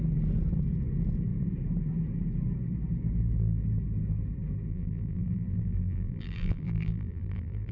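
Skoda Felicia rally car's engine heard from inside the stripped cabin, running steadily at low revs as the car creeps forward, its sound easing off near the end. A brief hiss with a click cuts in about six and a half seconds in.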